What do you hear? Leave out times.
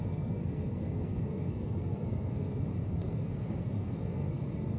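Steady airliner cabin noise: jet engines and rushing airflow heard inside the cabin on descent, a loud, even rumble.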